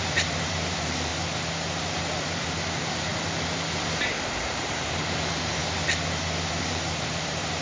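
Rushing river water over rocks, with the steady low hum of a Mahindra Bolero pickup's engine as it wades through the ford. Two sharp clicks, one under half a second in and one about five and a half seconds in.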